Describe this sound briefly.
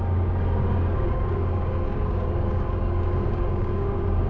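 Kubota SVL65-2 compact track loader's four-cylinder diesel engine running steadily under load, driving a hydraulic rotary brush mower through tall weeds and brush, heard from the operator's seat.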